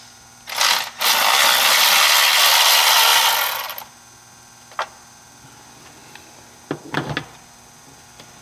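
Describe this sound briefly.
Hand tools at work in a truck's engine bay: a sharp click.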